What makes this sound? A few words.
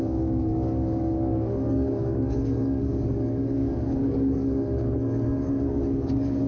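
boat engine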